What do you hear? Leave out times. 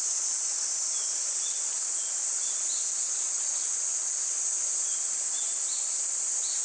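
Steady, high-pitched chorus of insects droning without a break, with short faint chirps scattered through it.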